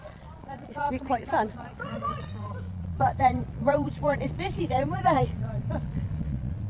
Efford Walk One: About the walking bus on Military Road - About the walking bus on Military Road
Plymouth, UK, 14 September 2010